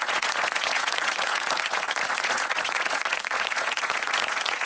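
Crowd applause: many hands clapping in a dense, steady patter.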